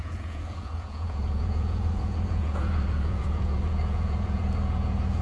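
A heavy truck engine idling steadily, a low even hum that gets louder about a second in and then holds.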